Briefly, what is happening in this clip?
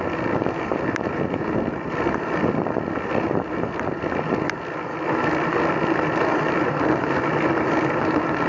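Road bike riding in a group on tarmac: steady tyre and wind noise, with a few sharp clicks scattered through.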